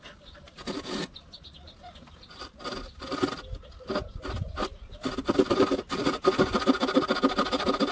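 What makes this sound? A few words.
woodworking tool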